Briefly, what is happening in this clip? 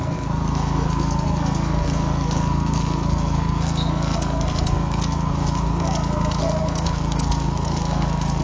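Hooves of trotting horses clattering on an asphalt road as rekla racing carts close in.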